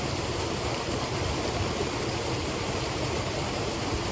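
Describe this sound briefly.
Steady rushing of a nearby mountain stream, an even noise with no breaks.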